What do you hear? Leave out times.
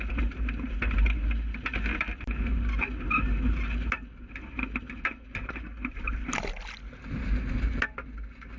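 Strong wind buffeting an action camera's microphone aboard a wooden Graduate sailing dinghy, under a steady wash of water against the hull. Many short knocks and clatters from the rigging, sail and boat are scattered throughout.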